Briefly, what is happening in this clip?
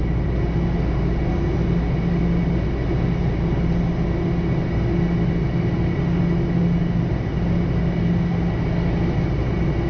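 TTC subway train running through a tunnel, heard from inside the car: a steady rumble of wheels on rail.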